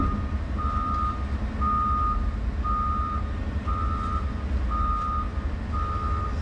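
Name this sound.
reversing alarm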